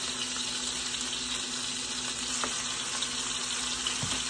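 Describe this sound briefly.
Food sizzling steadily in a hot pan, with a few light knocks of a utensil.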